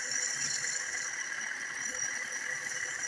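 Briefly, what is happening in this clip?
Wood lathe spinning a wooden blank under a hand-held chisel: a rattling, scraping cut over a steady high whine.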